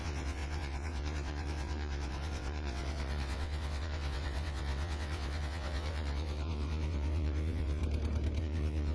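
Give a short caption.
Engine of a small wooden boat running steadily under way, a deep, fast, even pulse.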